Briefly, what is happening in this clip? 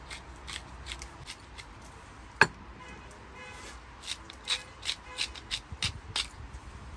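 Kitchen utensils clicking and knocking against a bowl and containers while a mayonnaise sauce is made by hand.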